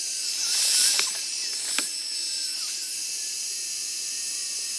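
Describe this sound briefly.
Electric air pump inflating an air mattress.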